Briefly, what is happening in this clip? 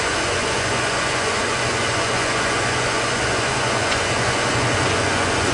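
Steady low hum under an even hiss, with no distinct events: background machinery or ventilation noise.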